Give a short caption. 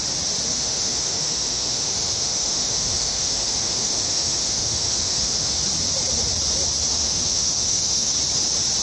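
Steady, shrill chorus of insects in the surrounding woods, a constant high-pitched drone that does not let up.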